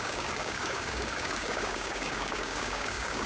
Neptunbrunnen, Hauptpl., Linz, Österreich - fountain
Linz, Hauptplatz, main square, fountain
(Sony PCM D50)
Oberösterreich, Österreich